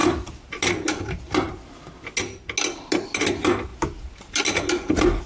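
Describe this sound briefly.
A 19 mm ratchet wrench clicking in irregular runs of sharp metallic clicks as the nut of the faucet's cold-water flex hose is tightened onto the angle valve.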